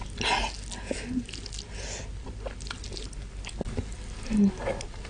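Soft eating sounds of a person eating rice and sambal-coated quail-egg meatballs by hand: a sharp breath about half a second in, then faint scattered clicks and smacks of fingers and mouth as the food is scooped and bitten. A short hummed "mm" comes a little after four and a half seconds.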